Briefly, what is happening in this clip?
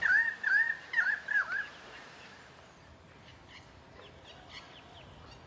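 Chestnut teal calling.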